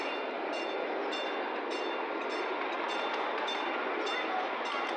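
Miniature ride-on train rolling along its track: a steady rumble of wheels on rail with regular clicks, about two a second, as the wheels pass over rail joints.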